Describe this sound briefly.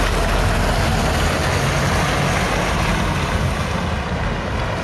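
Wind blowing through falling snow and buffeting the microphone, a steady rush over a low rumble.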